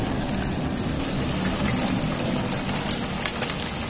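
Momo dumplings shallow-frying in hot oil in a wok: a steady sizzle full of small crackling pops that turns hissier about a second in.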